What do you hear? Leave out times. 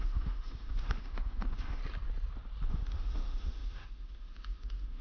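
Sea water slapping and splashing against a surfboard as it moves through the water, with many irregular knocks and a low rumble on the microphone.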